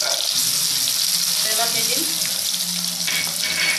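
Wet poppy-seed, green chilli and ginger paste sizzling steadily in hot oil as it is scraped into a frying pan with a wooden spatula.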